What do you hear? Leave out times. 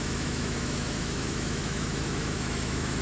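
Wood-Mizer LT15 Wide portable bandsaw mill running steadily, its 4-degree band blade sawing through an ash log.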